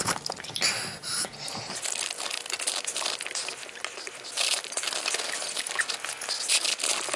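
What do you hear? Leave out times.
A person eating malatang close to the microphone: wet chewing and crunching of noodles and vegetables, with the clicks of chopsticks against the ceramic bowl.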